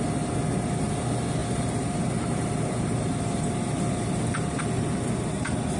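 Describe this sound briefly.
Reach-in cooler's condensing unit running steadily, the compressor and condenser fan humming with a held tone, while the system, low on R134a, is being topped up with refrigerant.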